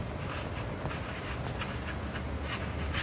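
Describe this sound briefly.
Watercolour brush working over the paper: a series of short, scratchy brushing strokes at irregular intervals, over a steady low hum.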